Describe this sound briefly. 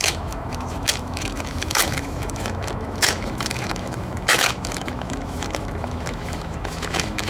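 Clear plastic packaging bag crinkling and crackling as it is opened and a remote controller is pulled out of it.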